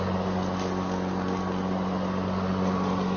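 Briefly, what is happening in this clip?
Greenworks Pro 80V 21-inch battery push mower running under load.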